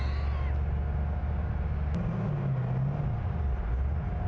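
Car engine idling, heard from inside the cabin. About two seconds in the low rumble drops and the idle wavers unevenly, with one sharp click at the change and a steady thin whine running throughout.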